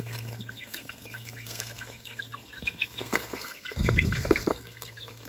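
A flock of young chickens clucking and chirping in many short calls, crowded close around the microphone. About three and a half seconds in, a loud rustling burst lasts under a second.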